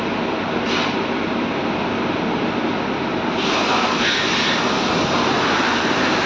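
CNC lathe running steadily, its spindle turning a steel shaft against a diamond burnishing tool: a steady machine whirr and hiss. It grows louder and hissier about three and a half seconds in.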